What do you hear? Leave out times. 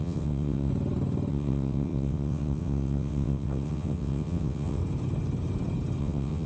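Harley-Davidson Sportster 883's air-cooled V-twin engine running at a steady cruise.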